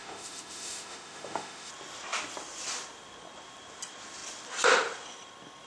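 Pencil scratching in short strokes on paper and a ruler sliding and being shifted on a desk, with a few small clicks. One sharp knock, the loudest sound, comes about four and a half seconds in.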